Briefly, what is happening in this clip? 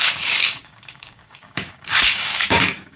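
Metal Beyblade spinning tops launched onto a plastic tray.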